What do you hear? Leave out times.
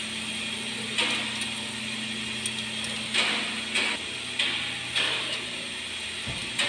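A spanner working a car's belt-adjuster bolt.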